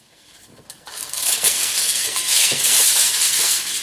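Aluminium kitchen foil being pulled off its roll and handled, a crinkling rustle that builds over about the first second and stays loud until near the end.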